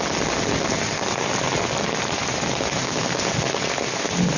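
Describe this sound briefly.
Rain falling steadily in a thunderstorm: an even hiss of drops with fine patter.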